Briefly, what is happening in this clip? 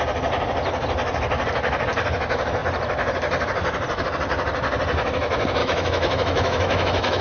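Narrow-gauge steam locomotive Dolgoch, a small 0-4-0 well tank, running with its train of carriages, the sound steadily growing louder as it approaches.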